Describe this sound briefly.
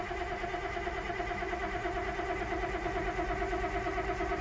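Massey Ferguson 1135 tractor's six-cylinder diesel engine being started.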